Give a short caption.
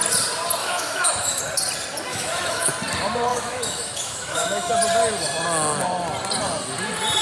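Basketball being dribbled on a hardwood gym floor, with brief high squeaks of sneakers a few times and voices calling out across the court, all echoing in a large gym.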